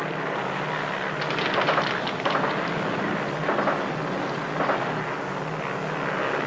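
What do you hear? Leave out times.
Propeller aircraft engine droning steadily.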